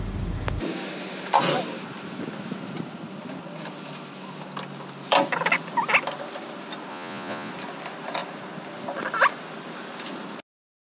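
Scattered clicks and knocks of Coleman Northstar lantern parts being handled and fitted together. The loudest is a single sharp click about a second in, with further clusters of small knocks later on.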